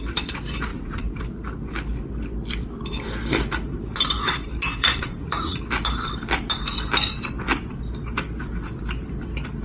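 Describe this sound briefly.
A metal spoon and chopsticks clinking and scraping against a ceramic rice bowl in scattered taps.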